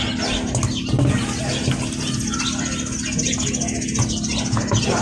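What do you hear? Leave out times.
Fish being set down by hand in an aluminium wok, giving a few soft knocks and taps.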